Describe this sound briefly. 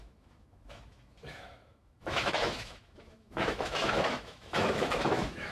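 Footsteps crunching and scraping over rubble and broken debris, with sharp knocks.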